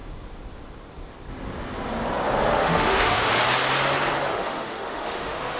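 2020 Ford Police Interceptor Utility hybrid driving past on pavement: engine and tyre noise swell to a peak about two and a half to three and a half seconds in, then fade.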